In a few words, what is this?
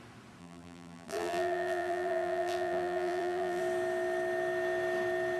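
drill press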